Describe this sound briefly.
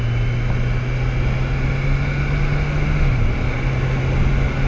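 Motorcycle engine running at road speed under steady wind rush.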